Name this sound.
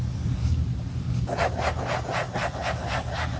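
sponge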